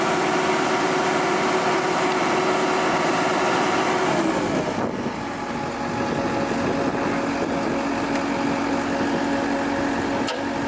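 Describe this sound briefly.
Komatsu PC160 excavator's diesel engine running steadily.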